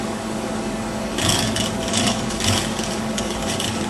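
Small geared DC motor of a two-wheeled self-balancing robot whirring in a few short bursts through the middle, over a steady low hum, as its PID controller drives the wheels back and forth to hold it upright.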